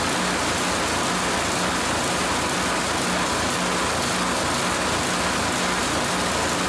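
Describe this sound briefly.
Small clone engine running steadily at a constant speed, its carburettor just cleaned out so it will run.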